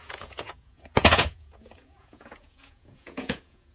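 A plastic VHS tape case being handled: a few short clacks and knocks, the loudest about a second in and another about three and a half seconds in.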